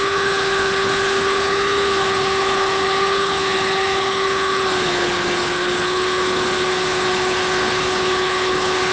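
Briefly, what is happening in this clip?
Mini Skywalker's electric motor and pusher propeller whining steadily under a rush of wind noise.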